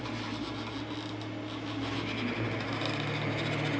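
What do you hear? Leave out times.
3D printer printing.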